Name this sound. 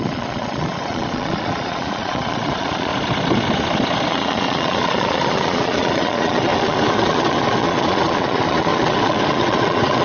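diesel engine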